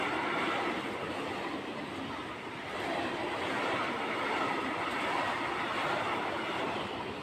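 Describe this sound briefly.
Freight wagons of a long train of high-sided open cars rolling past at close range, their wheels clattering over rail joints in a repeating, uneven rhythm. A high ringing squeal from the wheels comes and goes.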